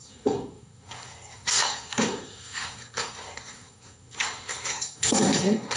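Metal clinks and knocks from a bicycle triple-tree fork being handled while its clamp bolts are loosened with an Allen key: several separate knocks, the loudest about five seconds in.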